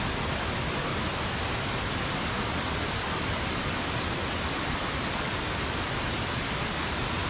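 Waterfall with a steady, even rush of falling water.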